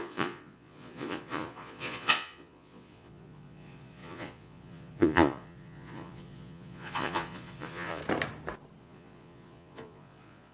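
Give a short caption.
Electric countertop blender chopping cut raw red chillies with sugar, vinegar and water into chilli sauce.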